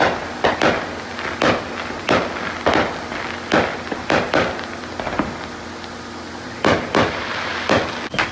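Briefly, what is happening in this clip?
Neighborhood fireworks going off.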